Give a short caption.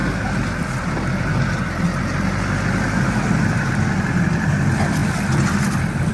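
Engine of a lifted monster-tired pickup running low and steady as the truck crawls off the bank into a pond.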